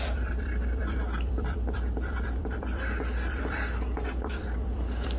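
Pencil writing on a sheet of paper laid on a wooden table: faint, intermittent scratching of the graphite with small ticks from the strokes, over a steady low hum.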